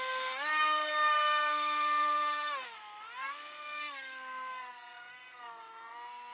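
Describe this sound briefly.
Whine of a foam radio-controlled Alpha Jet model's electric motor and propeller.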